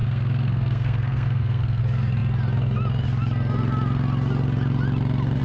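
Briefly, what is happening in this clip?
Small engine of the vehicle towing a train of cow-shaped carts, running steadily at an even speed with a constant low drone.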